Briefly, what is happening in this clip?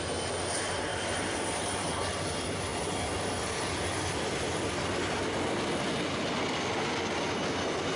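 Diesel-hauled passenger train pulling out of a station.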